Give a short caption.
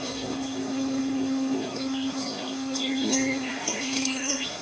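Several small songbirds singing and chirping at once, a spring chorus of short overlapping trills and calls.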